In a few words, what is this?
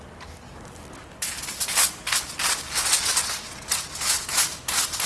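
hair foil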